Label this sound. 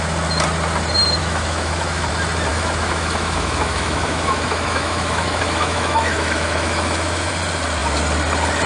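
bulldozer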